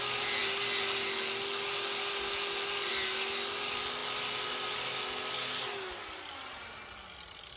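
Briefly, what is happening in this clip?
Corded angle grinder with a wire brush running steadily against a rusty steel bar, scouring off rust to bare metal before welding.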